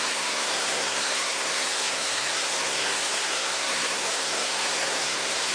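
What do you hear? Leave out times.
Kuang Si Waterfall's tiered cascades pouring over travertine ledges into a pool: a steady, full rush of falling and splashing water.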